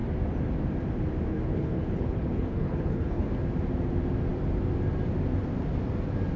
Innovation Way, North Wollongong NSW, Australia - Monday Mornings at UOW Innovation
Recording on the grass behind the UOW Innovation Campus